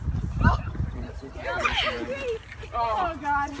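Several young people and adults talking and calling out over one another in the middle of a game, with a low rumble of wind on the microphone.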